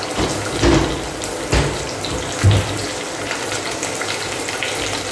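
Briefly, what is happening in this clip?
Curry leaves frying in hot oil in a nonstick pan: a steady sizzle that builds a little.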